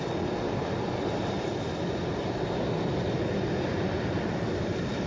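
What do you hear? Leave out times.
High-pressure steam venting from a burst steam pipe under the street: a loud, steady rushing hiss with a faint high whistle held over it.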